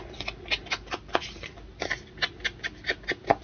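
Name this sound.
scissors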